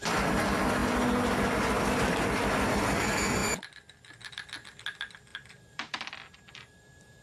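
Front-loading washing machine running loudly, a rushing drum noise with a fast low pulse that starts suddenly and cuts off abruptly after about three and a half seconds. Then a die clatters across the tabletop in a run of small clicks that thin out and stop.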